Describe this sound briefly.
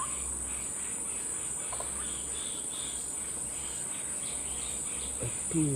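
Outdoor ambience: steady high-pitched insect chirring.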